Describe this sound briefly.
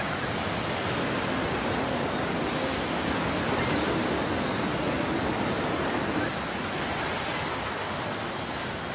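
Steady rushing noise of wind and choppy sea water.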